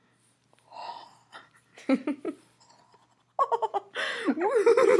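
Women laughing: a breathy gasp about a second in, a short laugh around two seconds, then loud laughter from about three and a half seconds.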